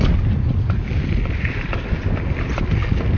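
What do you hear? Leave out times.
Mountain bike rolling over dirt singletrack, heard from a camera on the rider: wind buffeting the microphone over a low tyre rumble, with frequent sharp clicks and rattles from the bike on bumps.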